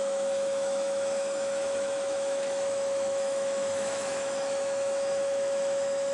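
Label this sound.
vacuum cleaner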